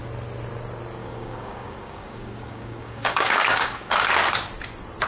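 Cicadas buzzing steadily in a high, even drone, with two loud bursts of noise a little past halfway and a short sharp click about a second later.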